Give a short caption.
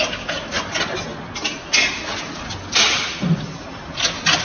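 Knife cutting into a large golden trevally on a cutting board: a run of sharp clicks and knocks as the blade works at the head and through the body.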